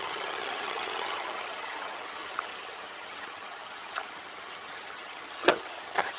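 Steady outdoor background noise with two sharp clicks about half a second apart, a little under five and a half seconds in.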